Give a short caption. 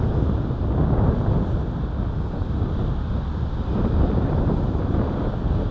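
Street noise of car traffic mixed with wind buffeting the microphone.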